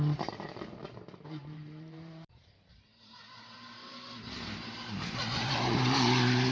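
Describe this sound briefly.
Rally cars racing past one after another, four passes, each engine revving hard with gear changes as it swells in and fades away. A sharp crack comes at the loudest point of the third pass.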